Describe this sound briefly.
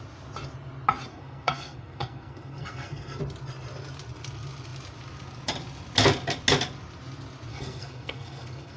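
A metal spoon scraping and clinking against a non-stick frying pan as chopped onions are stirred, in short, irregular strokes over a steady low hum.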